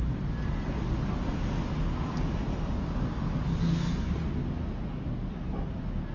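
Steady low rumble of street traffic, with a brief louder swell about three and a half seconds in.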